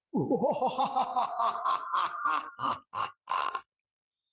Sound effects > Human sounds and actions
Ghost horror evil laugh
Ghost Scary evil laugh Laughing ghost monster Fear
laughter, Zombie, fear, Creature, laugher, free, human, haunted, Slow, laugh, Scream, Growl, male, man, Monster, evil, Roar, voice, demonic, ghost, laughing, funny, horror, Scary